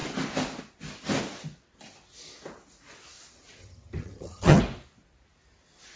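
Knocks and rustles of a coffee can being pushed into a canvas tool bag and the bag being handled, with one loud thump about three quarters of the way through.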